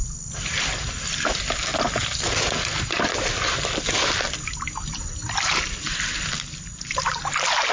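Wet gravel scraped and scooped by hand out of a plastic toy dump truck's bed, a gritty crunching with small clicks of stones. Near the end, a hand splashing and swishing in shallow stream water, louder than the scraping.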